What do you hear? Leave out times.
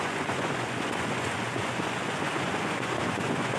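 Heavy rain falling on trees and leaf-covered ground: a dense, steady hiss with many individual drop hits.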